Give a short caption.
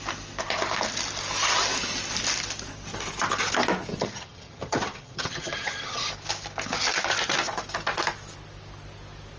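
Crinkling and rustling of plastic wrap and cardboard packaging being handled, with many sharp clicks and taps.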